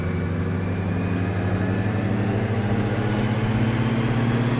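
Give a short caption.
Touring motorcycle's engine running under way, a steady low hum under road and wind noise.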